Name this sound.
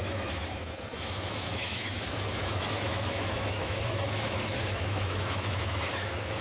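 freight train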